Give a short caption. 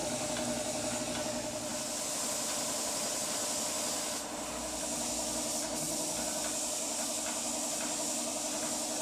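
Compressed-air spray gun hissing steadily as it sprays walnut stain onto a wooden door.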